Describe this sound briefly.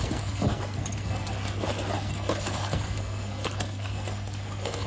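Water gushing out of a large corrugated hose into a pond, splashing continually as live trout are flushed out with it, over a steady low hum.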